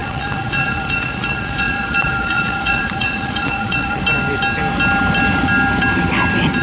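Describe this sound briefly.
ALCO FPA-4 diesel locomotive approaching with its passenger train.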